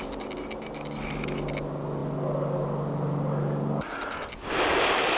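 A low, steady engine-like hum for about the first four seconds, then a loud rush of air noise that starts about four and a half seconds in and carries on.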